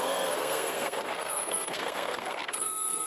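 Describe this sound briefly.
Motorcycle riding through traffic: steady engine and wind noise.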